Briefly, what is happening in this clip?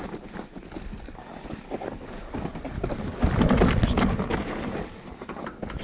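Enduro mountain bike descending a rough dirt and rock trail: tyres rolling and crunching over dirt and stones, and the bike rattling over bumps, swelling and easing with the terrain, with wind noise on the microphone.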